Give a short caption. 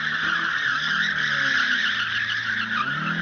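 Chevrolet Omega Suprema station wagon with a naturally aspirated four-cylinder engine drifting: the engine revs up and falls back again and again while the rear tyres squeal without a break.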